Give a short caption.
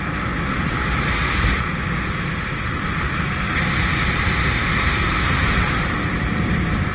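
Wind rushing over a GoPro's microphone in paraglider flight.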